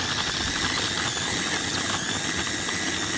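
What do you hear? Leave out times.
Electric food processor motor running with a high whine, its blade chopping raw boneless chicken with breadcrumbs and spices into a paste.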